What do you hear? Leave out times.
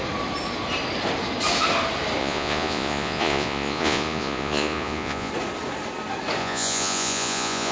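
New York City subway 6 train, R62A cars, pulling into the station.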